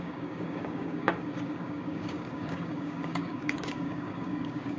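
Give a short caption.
Steady kitchen hum over a pan of curry simmering on the stove, with a few sharp clicks.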